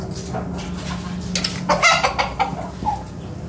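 Rooster calling: soft scattered clucks, with one loud, short pitched squawk about two seconds in and a softer call shortly after.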